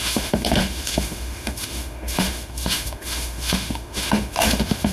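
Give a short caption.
A spoon mixing bibimbap of rice and vegetables in a plastic bowl: irregular scrapes and knocks of the spoon against the bowl.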